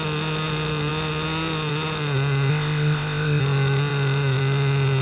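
HSP nitro RC car's small two-stroke glow engine running steadily at idle, its pitch wavering slightly and dipping a little about two seconds in.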